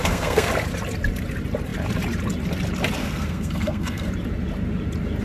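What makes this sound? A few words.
water splashing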